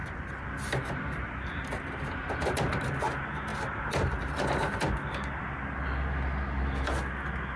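Scattered sharp plastic clicks and knocks as the front panel of a Panasonic CS-22NFB room air conditioner is lifted open and handled, the loudest about four seconds in, over a low steady hum.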